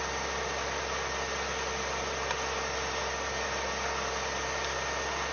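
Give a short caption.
Fire engine's engine running steadily close by: a loud, unchanging drone with a constant hum and a thin steady whine over a wash of noise.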